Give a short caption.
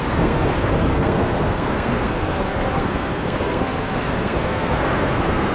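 Steady rushing noise from the onboard camera of a large-scale model aircraft in flight, airflow buffeting the microphone, with a faint steady tone underneath.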